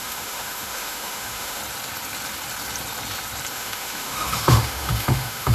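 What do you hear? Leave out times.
Eggs and chopped vegetables frying in oil in a ceramic-coated pan: a steady, even sizzle.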